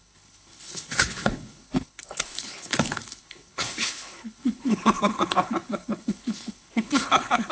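A couple of dull knocks, then a man laughing heartily: a fast run of 'ha-ha-ha' about five or six a second, starting about four seconds in and breaking off briefly before picking up again.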